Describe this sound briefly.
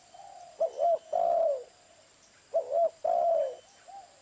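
Caged spotted doves (derkuku) cooing.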